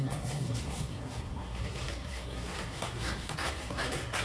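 Scissors cutting along the outline of a large paper sewing pattern: a quiet, irregular run of snips and paper scraping.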